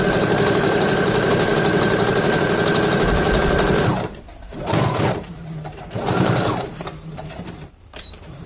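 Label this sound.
sewing machine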